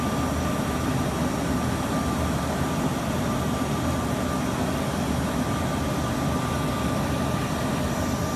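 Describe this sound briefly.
Cabin noise of an Embraer ERJ-145 regional jet in its climb after takeoff: the steady rush of its rear-mounted Rolls-Royce AE 3007 turbofans and airflow, with a thin steady whine over it.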